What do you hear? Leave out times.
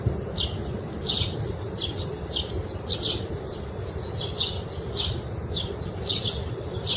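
House sparrows chirping.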